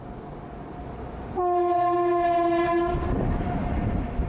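Indian Railways electric locomotive sounding its horn loudly as it pulls into the platform, a two-note blast of about a second and a half whose upper note lingers faintly. It is followed by the low rumble of the train rolling past.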